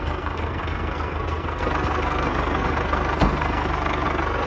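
Tractor diesel engine running with a steady low knocking beat. It cuts off abruptly near the end.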